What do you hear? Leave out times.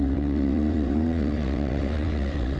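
BMW GS adventure motorcycle's boxer-twin engine running under load on a dirt track, its note rising and falling a few times as the throttle opens and closes.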